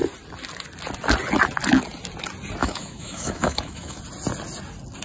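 Nylon tent fabric rustling as it is handled, with scattered soft knocks. Two sharper knocks come a little over a second in and about two seconds in.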